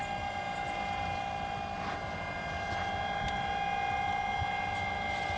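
Steady whine of a radio-controlled 1:50 model inland cargo ship's drive motor under way, holding one pitch and growing slightly louder about halfway through, over a low rumble.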